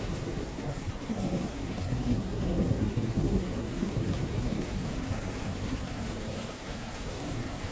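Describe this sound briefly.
Steady rain falling on a wet surface, an even hiss.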